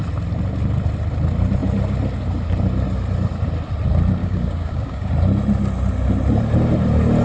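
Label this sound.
ATV engine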